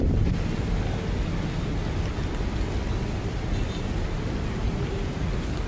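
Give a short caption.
Steady rain hiss.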